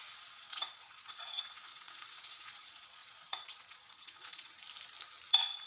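Besan batter sizzling in hot oil on a tawa as it is poured and spread. A few short clinks and scrapes of a steel spoon against the bowl and pan come through the sizzle, the loudest near the end.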